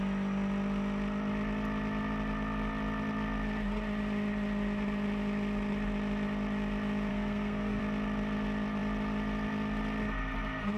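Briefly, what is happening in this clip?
Motorcycle engine running steadily at cruising speed, heard from on the bike.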